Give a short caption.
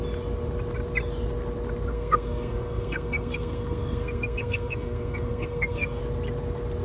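Silkie chickens clucking and chirping softly while they feed, with short high calls scattered throughout.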